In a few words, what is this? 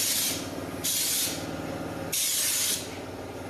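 spray gun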